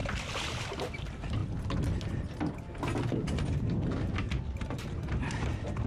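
Steady low rumble of wind and water around a small fishing boat, with scattered sharp knocks and taps on the boat.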